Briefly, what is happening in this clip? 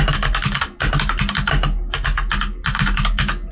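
Rapid, continuous typing on a plastic-framed Keychron K4 mechanical keyboard with Gateron Brown tactile switches: a dense stream of key clicks and clacks.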